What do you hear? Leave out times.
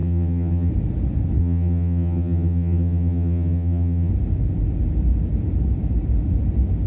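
Inside the cabin of an Airbus A321 on its descent to land: the steady low rumble of the engines and the airflow past the fuselage, even throughout.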